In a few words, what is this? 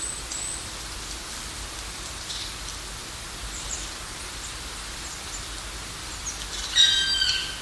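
woodpecker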